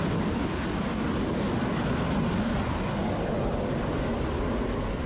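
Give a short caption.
F/A-18-family jets' turbofan engines running on the flight deck, a steady heavy jet roar across several shots.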